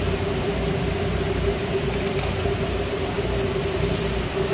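Steady mechanical hum: one constant droning tone over a low rumble, with no clear sound of the knife.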